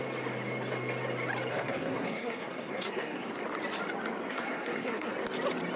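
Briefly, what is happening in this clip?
Airport terminal hall ambience.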